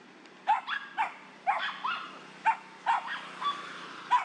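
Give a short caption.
Small dog barking repeatedly in short, sharp clusters of two to five barks with brief pauses between them.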